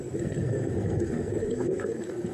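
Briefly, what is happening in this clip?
Muffled underwater bubbling and gurgling in irregular surges: air escaping from surface-fed diving helmets, heard with the microphone under water. A faint steady high whine sits above it.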